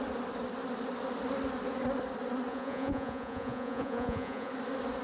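Honey bees from an opened hive flying in large numbers, a loud, steady buzz of many wings with several held pitches. The colony is agitated and defensive, disturbed by the frame inspection.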